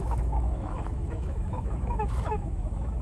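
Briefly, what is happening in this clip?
A flock of gà nòi game chickens clucking: many short calls overlapping and scattered, over a steady low rumble.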